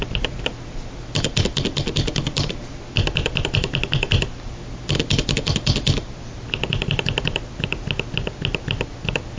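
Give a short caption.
Linear mechanical keyboard switches with Kailh burgundy stems, in YOK and vintage Cherry black housings and lubed with Tribosys 3204, pressed and released on a switch tester. The presses come in quick bursts of rapid strokes, each a sharp clack, with short pauses between bursts.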